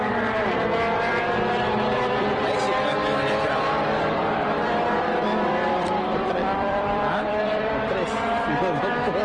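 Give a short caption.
A motor vehicle's engine running steadily, its pitch climbing slowly over and over, as when it accelerates.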